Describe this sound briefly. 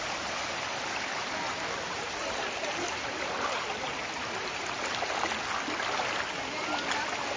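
Shallow creek water rippling steadily over flat rock ledges and stones.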